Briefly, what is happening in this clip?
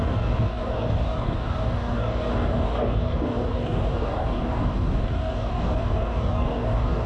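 Diesel engine of a Miller Industries Vulcan heavy rotator tow truck running steadily with a deep rumble.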